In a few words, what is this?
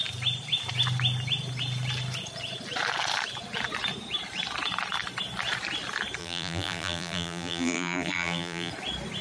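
dog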